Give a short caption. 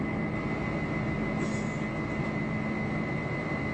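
Steady cabin noise inside a Boeing 747-400 climbing out, heard from a window seat over the wing: the unbroken rush of its Pratt & Whitney PW4056 turbofans at climb thrust, with a constant high fan whine and a low hum under it.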